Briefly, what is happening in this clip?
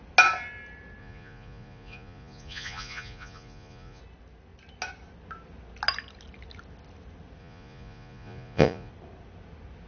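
A metal ladle scooping vegetable stock from a stainless steel pot into a bowl.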